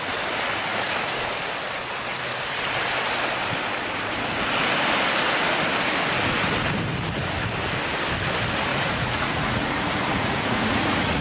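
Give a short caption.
Steady rushing of wind on the microphone over small waves washing on a lakeshore.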